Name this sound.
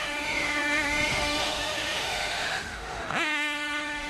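nitro engine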